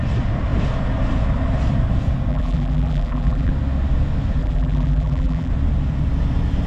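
Interior sound of a heavy 3.2-tonne camper van driving up a mountain pass road: a steady low rumble of engine and road, with wind rushing in through the open side window.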